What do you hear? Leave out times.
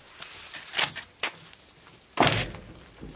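Scattered clicks and knocks of a pet carrier, crates and leash being handled at a van's open side door.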